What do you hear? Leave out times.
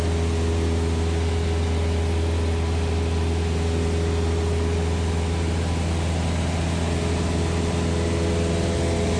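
Light high-wing propeller plane's engine and propeller droning steadily in cruise, heard from inside the cabin: a loud, unchanging low hum with a stack of steady engine tones above it.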